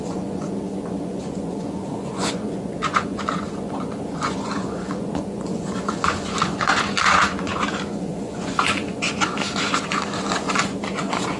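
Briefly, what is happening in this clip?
Handling sounds of a toy police holster set: a nylon strap and a plastic holster rustling, scraping and clicking, with two louder bursts of clatter, over a steady low hum.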